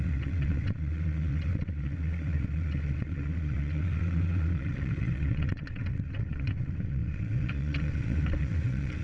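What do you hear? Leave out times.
Off-road vehicle's engine running steadily as it drives along a dirt trail, a low drone that shifts up and down in pitch with the throttle, with light rattling over it.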